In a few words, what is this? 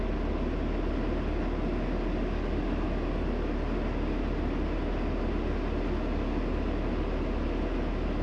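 road roller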